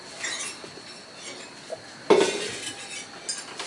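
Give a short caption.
Kitchen clatter: a steel pot and metal utensils clinking and knocking on the counter.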